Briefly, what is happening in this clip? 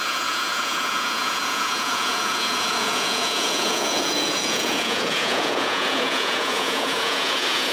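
Steam-hauled train of 141.R 1244 passing close by, wheels clattering over the rail joints.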